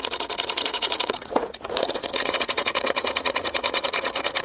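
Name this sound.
ratchet wrench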